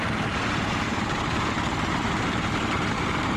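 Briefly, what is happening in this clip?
Fishing boat's engines running steadily, a loud continuous drone with no change in speed.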